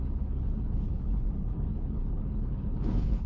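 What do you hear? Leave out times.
A car driving, with a steady low rumble of road and engine noise.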